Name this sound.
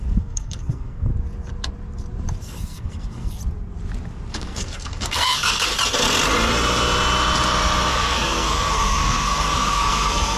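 car engine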